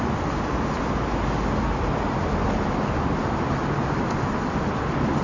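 Steady road-traffic noise from the elevated freeway directly overhead, an even wash of tyre and engine sound with no single vehicle standing out.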